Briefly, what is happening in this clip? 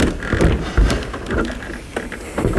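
Hitachi StarBoard interactive whiteboard being lifted and hung on wall-mounted hooks: an irregular run of knocks, scrapes and rattles.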